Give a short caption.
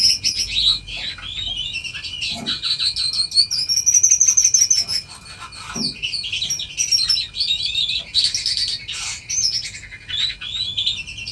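Budgerigars chattering and warbling: continuous twittering with rising-and-falling whistled chirps.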